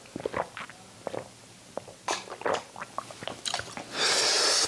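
Swallowing and small wet mouth clicks of someone drinking from a glass, then a short rush of breath a little after four seconds in.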